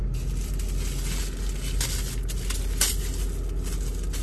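Plastic dessert cup being handled and opened: crinkling and rustling plastic, with a sharp snap about three seconds in.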